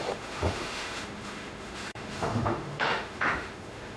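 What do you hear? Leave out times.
Light knocks and clatter of things being handled and set down on a hard surface.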